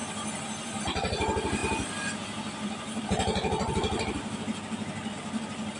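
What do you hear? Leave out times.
Band sawmill running while a timber plank is fed past the blade, over a steady machine hum.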